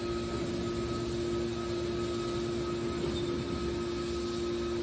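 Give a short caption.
Hydraulic power unit of a TCM HC81T-630 horizontal scrap metal baler running with a steady whine while the lid cylinders swing the press lid shut.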